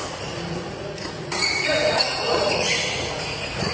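Badminton rally: rackets strike the shuttlecock sharply a few times, echoing in a large hall, with voices in the background.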